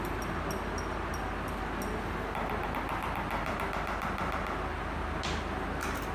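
A spoon scraping and tapping against a bowl, a quick run of light clicks, about seven a second, through the middle, as egg and cornstarch batter is scooped out. Underneath is a steady background hum.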